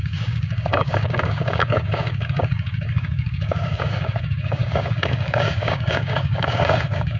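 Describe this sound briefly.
Small diesel engine of a well water pump running steadily with a low hum. Over it.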